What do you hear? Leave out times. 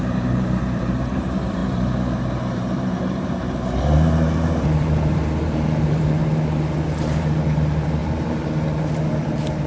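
Rice combine harvester's diesel engine running steadily while cutting rice, a low, even drone.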